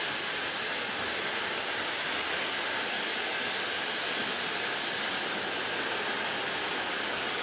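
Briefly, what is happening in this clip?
Steam tank locomotive hissing steam in a loud, steady rush that slowly fades.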